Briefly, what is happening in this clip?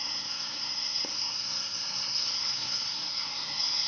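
Small battery-powered hair trimmer buzzing steadily with a high whine as it trims hair on the neck and shoulder.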